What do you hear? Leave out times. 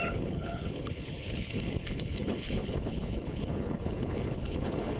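Mountain bike descending fast on a wet, stony trail: tyres rolling and splashing over gravel and the bike rattling over bumps, under heavy wind rumble on the camera's microphone.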